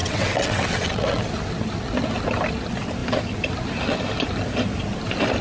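Two people chewing fresh bites of crispy fried chicken sandwiches, with scattered small crunches and mouth clicks over a low steady hum.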